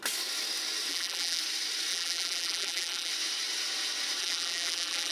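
Small personal blender motor grinding whole coffee beans. It spins up quickly about a quarter second in, then runs at a steady high speed.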